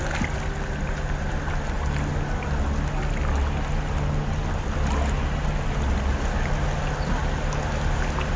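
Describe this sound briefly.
Low, steady engine drone that slowly grows louder.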